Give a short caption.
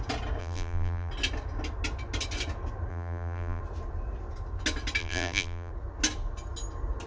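Feller buncher's diesel engine idling, a steady low rumble, heard from the cab with the door open, with scattered light clicks and ticks over it.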